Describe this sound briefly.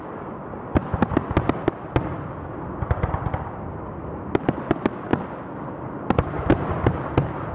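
Aerial fireworks display.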